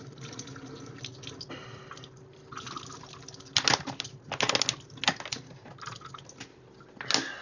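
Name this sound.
water filter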